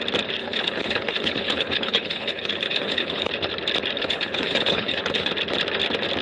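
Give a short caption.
Buggy engine running steadily while driving, with a dense rushing noise over a held engine note.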